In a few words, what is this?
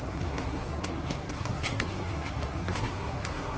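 hedgehog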